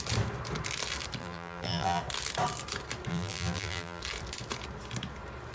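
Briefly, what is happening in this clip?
Slime being squeezed, poked and stretched by hand: sticky crackling and squelching in irregular bouts.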